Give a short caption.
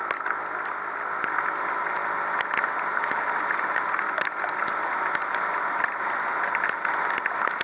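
Steady rush of wind and wet-road noise from a Suzuki Address 110 scooter riding through heavy rain.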